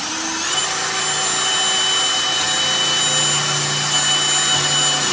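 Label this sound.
drill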